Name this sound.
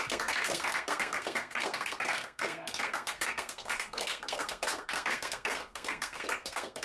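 applause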